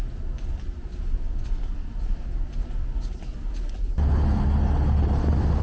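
Low steady hum of a car ferry's engines heard inside the passenger deck, then about three and a half seconds in, stepping out through a door onto the open deck, a much louder rumble of wind on the microphone over the ship's engine drone takes over.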